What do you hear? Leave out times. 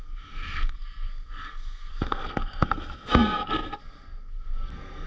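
Heavy, repeated breaths and strained grunts of effort from a rider wrestling a fallen enduro motorcycle up a steep dirt slope, with scraping as the bike is dragged.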